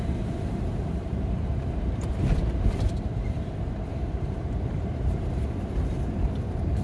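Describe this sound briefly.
Steady road and engine rumble heard from inside a slowly moving car, with a few brief sharp clicks or knocks.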